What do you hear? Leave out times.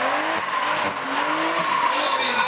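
Drift car doing donuts: its engine revs rise and fall over and over while the spinning, smoking rear tyres squeal without a break.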